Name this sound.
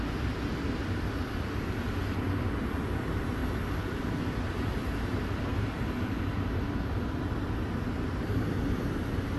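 aircraft engine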